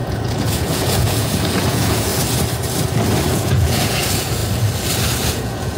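A large plastic bag of popcorn rustling and crinkling as it is handled, with soft knocks and scuffs mixed in.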